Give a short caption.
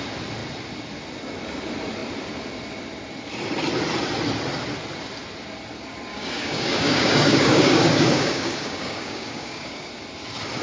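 Small sea waves breaking and washing up a sandy beach.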